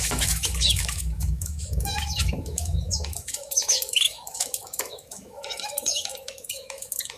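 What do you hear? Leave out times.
Small caged finches, canaries among them, chirping in quick short calls, with some wing flutter.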